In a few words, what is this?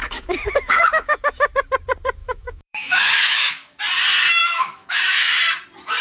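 dog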